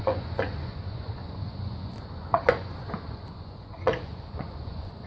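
Sharp plastic clicks and light knocks, several of them in quick pairs, as ignition coil packs are set into the spark plug wells of a Toyota 1ZZ-FE engine's valve cover.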